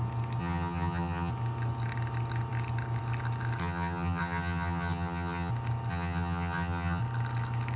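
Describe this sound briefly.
Rotary pump of a Breville Dual Boiler espresso machine running steadily with a low hum while pulling a shot at brewing pressure.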